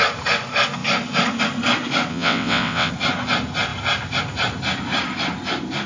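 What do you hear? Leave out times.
Oxford Rail Adams Radial 4-4-2T model locomotive's ESU LokSound V4 sound decoder playing steam exhaust chuffs through its small onboard speaker, the beats quickening as the model gets up speed and fading as it runs off.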